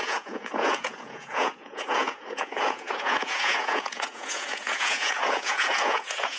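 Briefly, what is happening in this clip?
Block ice coated in matcha, milk and sweet potato powder being bitten and chewed close to a clip-on microphone.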